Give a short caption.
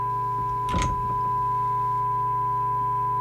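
Steady 1 kHz test tone received by a Moonraker Minor II CB radio and played through its speaker during receiver alignment, over a low steady hum.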